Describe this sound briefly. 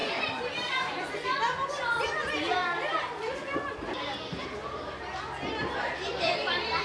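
Several children chattering and talking over one another, with no single voice standing out.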